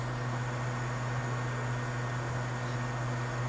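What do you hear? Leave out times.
Hot air rework station running: a steady low electric hum from its blower with an even hiss of moving air, while flux smokes off the board under the nozzle.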